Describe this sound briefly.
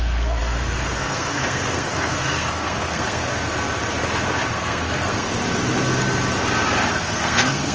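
Off-road vehicles on a rock trail.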